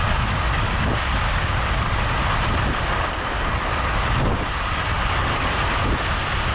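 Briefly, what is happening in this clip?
Wind rushing over the microphone of a skier moving at speed.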